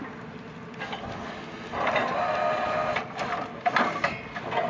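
Borewell drilling rig's machinery running steadily while casing pipes are handled. A pitched ringing, whining sound comes in at about two seconds, followed by a few sharp knocks.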